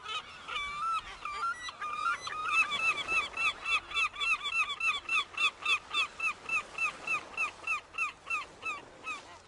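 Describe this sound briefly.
Gulls calling.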